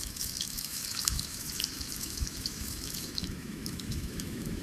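Battered onion rings frying in hot oil in a pan over a campfire: a steady sizzle with many small pops and crackles.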